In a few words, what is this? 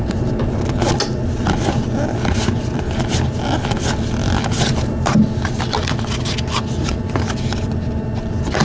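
card pack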